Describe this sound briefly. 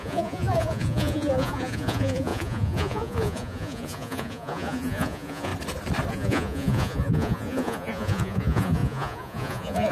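Footsteps on a gravel path, a steady run of short steps, with faint voices of other walkers in the background now and then.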